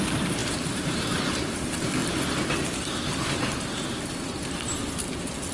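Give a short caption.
Freight cars of a CSX mixed freight train rolling past steadily, a continuous low rumble of steel wheels on rail with faint scattered clicks.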